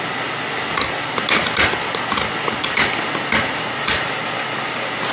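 A dog gnawing a Nylabone, a hard nylon chew bone: a run of irregular, sharp clicks and cracks of teeth on the nylon, which stop a little past the middle.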